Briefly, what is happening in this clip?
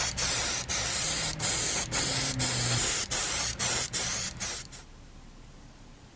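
An airbrush spraying paint onto a plastic model car body. A softer hiss comes first.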